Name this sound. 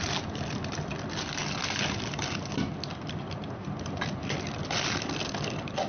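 plastic packaging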